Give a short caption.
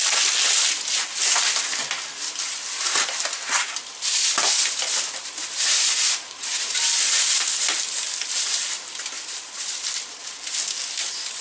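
Plastic packing wrap being pulled off and handled. A few sharp clicks and knocks come first.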